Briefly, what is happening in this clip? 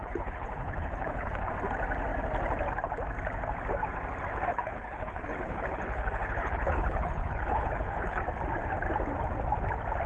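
Steady, muffled water noise recorded underwater through an action camera's waterproof housing.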